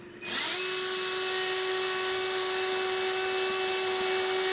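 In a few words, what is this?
CNC machine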